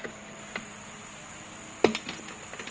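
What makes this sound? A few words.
tire changer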